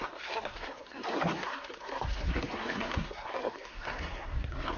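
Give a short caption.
Water splashing and sloshing in irregular bursts with low thumps, as a freshly hooked fish thrashes at the surface.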